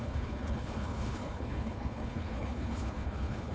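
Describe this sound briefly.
Steady low rumble of the 2022 Audi A8 L's 3.0-litre turbocharged V6 running.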